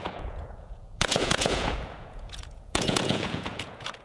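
AR-15 carbine fired in strings of rapid shots. A string already under way fades out, new strings start about a second in and again near three seconds, and each one trails off in echo.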